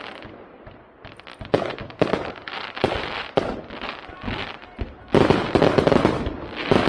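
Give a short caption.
Aerial fireworks display: a dense, continuous run of shell bursts and crackling.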